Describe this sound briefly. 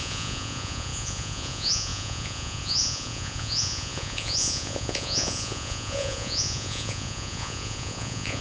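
Forest ambience: a steady high insect drone.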